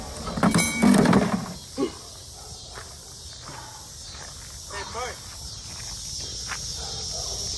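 Hockey stick smashing an acoustic guitar on gravel: a sharp crack at the start, then two heavy crashes about half a second in. After that, footsteps on gravel.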